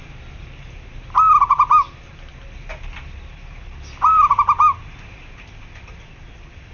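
Zebra dove (local perkutut) calling: two short coos about three seconds apart, each a quick run of four or five staccato notes.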